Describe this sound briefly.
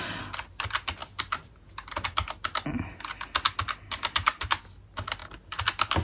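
Plastic keys of a desktop calculator being pressed by fingertip in quick irregular runs of clicks, as figures are tapped in and added up.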